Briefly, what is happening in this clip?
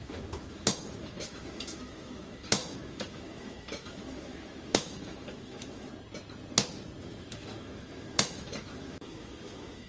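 Sledgehammer blows on red-hot leaf-spring steel held in tongs on an anvil.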